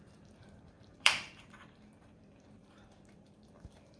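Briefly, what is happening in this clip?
Metal spoon clinking against a small ceramic bowl and the pan as butter is scooped out and dropped into a risotto pan: about seven separate sharp clinks spread out.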